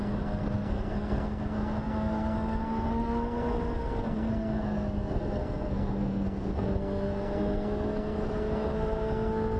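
Motorcycle engine running at steady high revs, its pitch shifting slightly now and then, under heavy wind rush on the microphone.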